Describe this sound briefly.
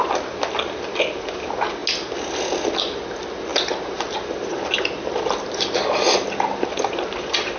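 Close-miked eating: chewing and biting food with many irregular crunches and wet mouth clicks.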